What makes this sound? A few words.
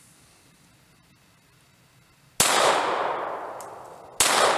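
pistol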